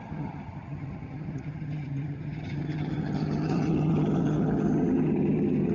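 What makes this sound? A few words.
engine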